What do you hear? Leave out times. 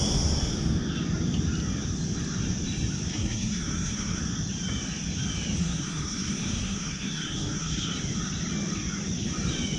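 Woodland ambience: insects singing in a steady high drone.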